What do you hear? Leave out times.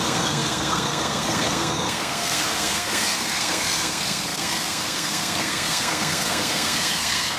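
Water spraying steadily from a hand-held grooming sprayer with a brush head onto a dog's wet, soapy coat in a stainless steel bathing tub.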